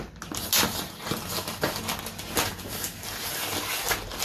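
Plastic mailing bag rustling and crinkling as it is peeled back and torn open from a cardboard box, with scattered small clicks and one sharp click under a second in.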